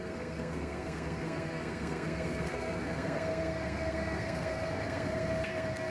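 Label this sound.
factory machinery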